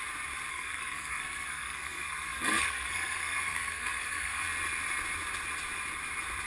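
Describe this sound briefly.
ATV engine running steadily on a rough dirt trail, with wind rushing over the mounted camera's microphone. Several sharp knocks come at irregular intervals as the machine jolts over the trail.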